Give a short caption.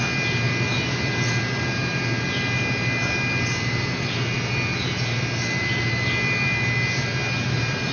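Steady machine hum with a low drone and two thin high whining tones, unchanging throughout, with short high chirps coming and going over it.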